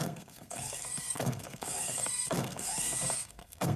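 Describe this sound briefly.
Leg-joint motors of the TARRY II stick-insect walking robot, moving in steps.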